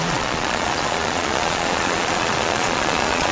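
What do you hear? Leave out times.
Shallow, rocky stream flowing over stones.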